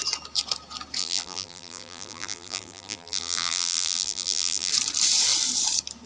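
Handling noise of a cardboard box being opened: small clicks and scrapes of the flaps, then a steady rustling hiss from about three and a half seconds in as the plastic-wrapped tripod slides out of the box, stopping abruptly about six seconds in.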